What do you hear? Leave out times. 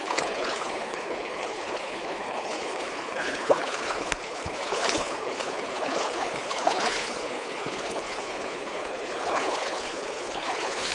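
Steady rush of river current, with a scattered handful of short knocks and clicks.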